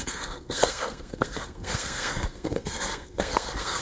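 Hand tossing and stirring cut okra slices in a bowl of dry cornmeal: a gritty rustling and scraping that comes in uneven strokes.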